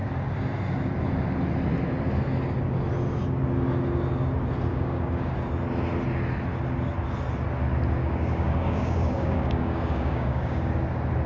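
A truck engine idling steadily: a low, even hum with a few constant tones and no change in speed.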